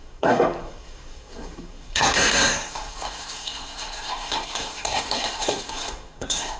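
Metal spoon stirring a thin sauce in a stainless steel bowl, with quick small clinks against the bowl's sides. A sharp knock about half a second in, as a small steel jug is set down on the wooden worktop, and a louder clatter when the spoon first goes into the bowl.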